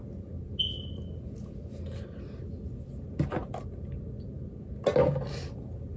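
A short high beep about a second in, then two clicks or knocks from small objects being handled and set down. The second, a little after five seconds, is the louder of the two.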